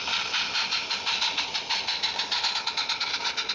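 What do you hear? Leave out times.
Roundhouse live-steam model Fowler locomotive working a short train, its exhaust chuffing in quick, even beats over a steady hiss of steam.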